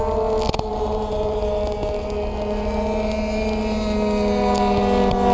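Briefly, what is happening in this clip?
Electrical whine from a crashed quadcopter with a burnt-out ESC: several steady tones drifting slowly in pitch, with a few sharp clicks.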